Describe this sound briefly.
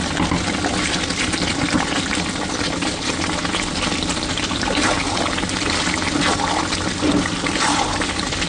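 Chicken in a creamy malai gravy simmering in a pan: a steady bubbling with irregular sharp pops.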